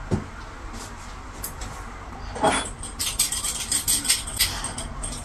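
Kitchen clatter: a knock about two and a half seconds in, then a quick run of light clicks and rattles of utensils being handled.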